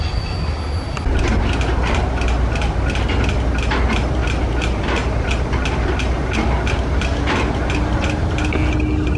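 Freight-train wheels squeal briefly, then give way to the low, steady rumble of GE AC44i diesel-electric locomotives running light and approaching slowly. A sharp, regular clicking, about four clicks a second, runs over the rumble. Near the end, a rising engine drone comes in as the locomotives draw closer.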